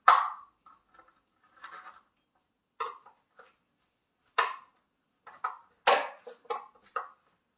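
A metal butter knife prying at the plastic bottom rail of a horizontal blind: about a dozen irregular sharp clicks and taps as small plastic pieces are levered and popped out.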